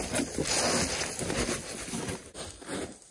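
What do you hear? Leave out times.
A rolled ground mat being pulled and dragged across a truck bed, a rough scraping rustle in two main pulls.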